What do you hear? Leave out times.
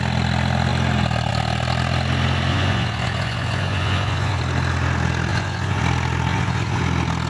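Tractor diesel engine running steadily as it pulls a rotary tiller through a flooded paddy field.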